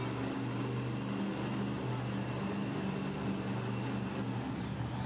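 Monster truck engines running loud, a deep steady drone with little change in pitch.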